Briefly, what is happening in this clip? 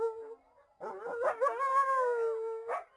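Coyotes howling: a run of long, wavering howls that rise and fall in pitch, separated by short breaks.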